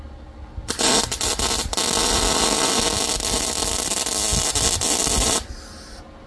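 Electric welding arc crackling and hissing. It starts with a few short spurts, then burns steadily for about four seconds and stops abruptly, leaving a faint hiss for a moment.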